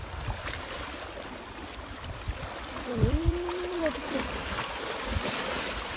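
Small lake waves lapping and washing against shoreline rocks, with wind buffeting the microphone. About halfway through comes one short call that rises, holds and falls in pitch.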